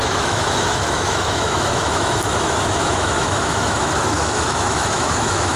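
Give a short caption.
Twin-engine Boeing 767-300ER jet engines at takeoff thrust as the airliner rolls down the runway and lifts off.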